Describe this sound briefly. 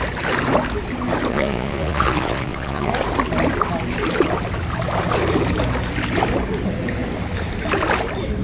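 Shallow seawater sloshing and splashing in a rough, steady rhythm, as of someone wading through it, over a low rumble.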